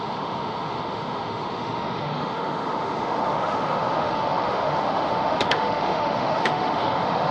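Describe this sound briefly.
Small electric flat-die feed pellet mill running steadily, its rollers pressing feed mash through the die into pellets, with a few sharp clicks.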